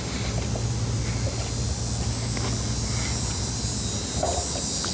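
Steady high-pitched drone of insects calling in the trees, with a low steady rumble underneath and a couple of faint knocks near the end.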